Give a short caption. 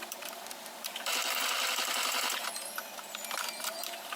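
Electric domestic sewing machine stitching through cotton fabric, running quietly in four short bursts of rapid needle strokes with pauses between them.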